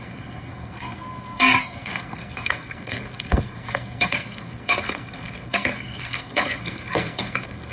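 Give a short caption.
Raw shrimp being mixed by hand with egg and spices in a stainless steel bowl.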